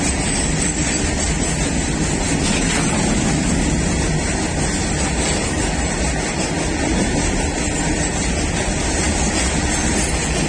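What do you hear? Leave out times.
Freight train of open-top steel wagons passing at close range.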